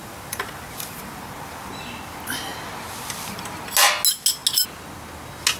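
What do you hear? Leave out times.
Metal clicks and clinks of a combination wrench working a motorcycle's oil drain bolt, scattered through.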